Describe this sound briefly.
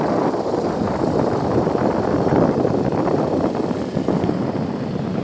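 Wind buffeting the microphone of a handheld camera on a moving bicycle: a loud, steady rushing with no clear pitch.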